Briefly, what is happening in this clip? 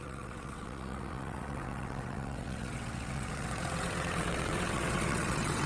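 A heavy vehicle's engine passes by.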